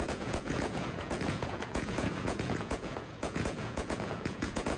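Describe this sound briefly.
Argento Leviathan firework going off: a dense, continuous stream of bangs and crackling pops.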